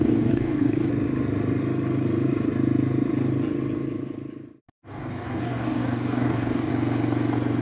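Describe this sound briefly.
Small single-cylinder Yamaha dual-sport motorcycle engine running steadily at cruising speed.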